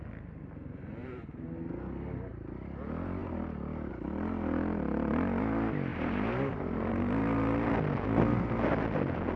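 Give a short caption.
Dirt bike engine heard close up from the rider's helmet, revving up and easing off again and again as it is ridden round a motocross track.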